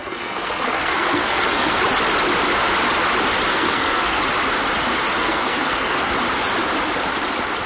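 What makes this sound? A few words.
waterfall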